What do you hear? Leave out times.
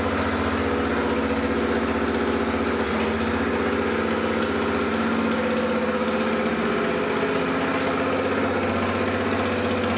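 2006 Suzuki Boulevard C50C's 805 cc V-twin, fitted with Cobra aftermarket pipes and an aftermarket intake, idling steadily just after being started.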